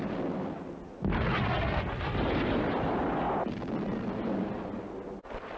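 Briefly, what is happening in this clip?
Artillery shells exploding in a film battle scene.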